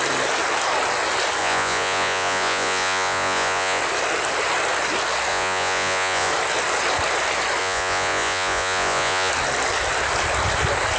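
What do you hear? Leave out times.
River water flowing, a steady even rush.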